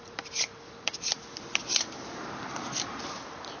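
Handling noise: scattered light clicks and soft rustling as a kukri knife is held and moved close to the microphone, with the rustle swelling a little in the second half.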